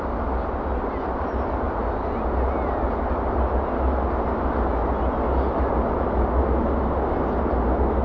Vistula riverbank, Kraków, Poland - (722 UNI) Children playing in distance on snowy winter Sunday
Recording of children playing taken from across the river. During the time of recording on tram passed on the bridge on the left and one train on the bridge on the right.
Recoreded with UNI mics of Tascam DR100 MK III.